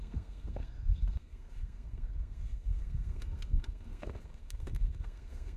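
Mountain bike rolling along a dirt trail: a steady low rumble with many irregular knocks and rattles from the tyres and frame.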